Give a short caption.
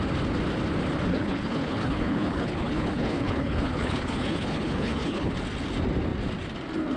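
Predator 212 single-cylinder four-stroke engine with its governor removed, driving a go-kart at high rpm on charcoal lighter fluid mixed with two-stroke oil, pinging under the load.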